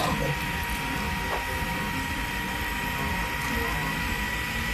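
Desktop FDM 3D printer running a print: a steady mechanical whir with a constant high whine, and a short louder sound right at the start.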